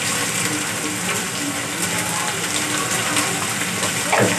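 Chopped vegetables frying in oil in a pan, a steady soft sizzle. A brief louder sound comes about four seconds in.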